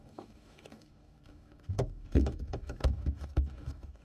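Knocks and thumps on a boat's carpeted deck as a landed flathead and fishing gear are handled. A quieter stretch comes first, then a run of sharp knocks and dull thumps for about two seconds.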